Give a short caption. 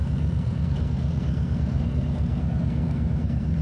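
Harley-Davidson Street Bob's Milwaukee-Eight V-twin idling steadily, with an even, unchanging low beat and no revving.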